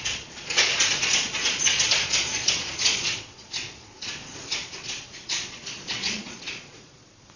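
Dog claws clicking and scrabbling on a wooden floor as a Sealyham terrier scampers off, a quick run of many sharp ticks that thins out to scattered steps.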